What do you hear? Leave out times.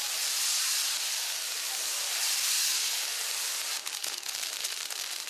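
Castillo firework tower with a spinning fire wheel burning.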